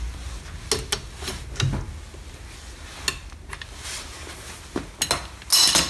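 Long wrench and socket on the lug nuts of a car's steel wheel: scattered metallic clicks and clinks as the nuts are worked. A louder metal clank near the end.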